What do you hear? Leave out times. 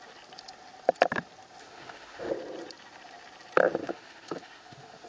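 Muffled underwater sound recorded through a waterproof camera housing: a steady low hiss with a faint hum.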